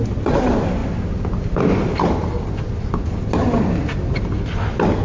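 Tennis rally on a clay court: the ball struck by rackets and bouncing, about five sharp pops spaced roughly a second apart.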